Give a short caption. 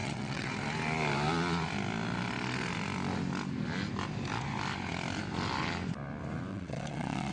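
Motocross dirt bike engines revving hard as several bikes pass and take a jump one after another, the engine pitch rising and falling as the riders work the throttle.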